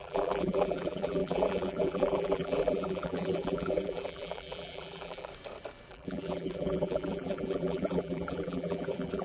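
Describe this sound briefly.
Scuba diver breathing through a regulator underwater.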